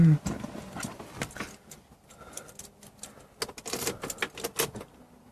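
Car keys jingling and clicking in scattered small rattles, with a denser run of sharp clicks about three and a half seconds in, as the key is put into the ignition of a BMW E39.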